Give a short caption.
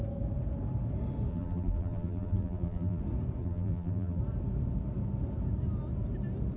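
Jet airliner engines spooling up to takeoff power, heard inside the cabin.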